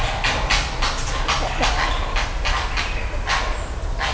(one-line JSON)
{"title": "Woods along Yasugawa in Hayashi, Rittō-shi, Shiga-ken, Japan - Great Cormorants Nesting", "date": "2018-04-21 12:58:00", "description": "Great Cormorants (カワウ) nesting high in trees along Yasugawa (river) in Rittō City, Shiga Prefecture, Japan. We can also hear great egrets nesting nearby, as well other birds and some human activity.\nThis recording was made with a Sony PCM-M10 recorder and a pair of small omnidirectional mics tied to a tree. Post-processing with Audacity on Fedora Linux included only trimming and fade-in/fade-out (no compression or EQ).", "latitude": "35.04", "longitude": "136.02", "altitude": "122", "timezone": "Asia/Tokyo"}